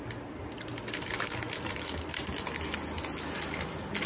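A quiet draw on a disposable vape: a soft hiss with a few faint clicks, over a low steady hum.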